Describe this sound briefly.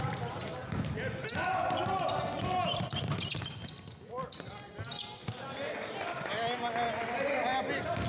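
Live basketball game sound: a basketball dribbling on a hardwood court, among shouts from players and spectators.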